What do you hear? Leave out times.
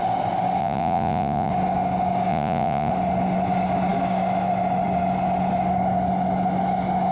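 Inside the cabin of a Kawasaki C151 MRT train running between stations: the steady rumble of wheels on rail, with a constant hum from its Toshiba permanent-magnet traction motors and inverters.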